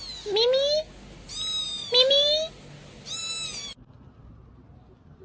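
Kitten meowing repeatedly: about five meows in quick succession, some rising in pitch and some arching up and down. The meowing stops a little after three and a half seconds in.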